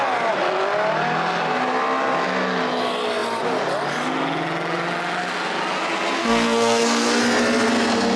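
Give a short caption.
Historic racing cars' engines at full throttle, accelerating and passing one after another, their pitch rising through the gears and dropping as each car goes by. The sound changes abruptly several times as one clip gives way to the next.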